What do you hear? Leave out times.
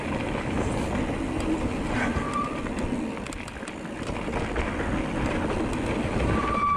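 Electric mountain bike ridden down a trail: a steady rush of tyre and wind noise with the bike rattling over the ground. A few short high squeals cut through.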